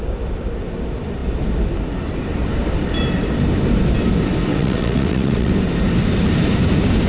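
Passenger train running, heard from inside a compartment: a steady low rumble of the wheels on the track that slowly grows louder, with a couple of brief high metallic squeaks about two to three seconds in.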